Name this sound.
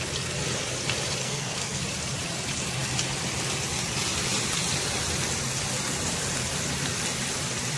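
frying fish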